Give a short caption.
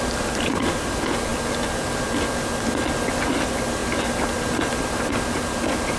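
Close-miked biting and chewing of crispy fried chicken.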